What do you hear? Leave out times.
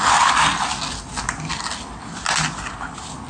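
Small 3D-printed plastic puzzle pieces handled and set down on a work mat: faint clicks and taps, a few of them sharp.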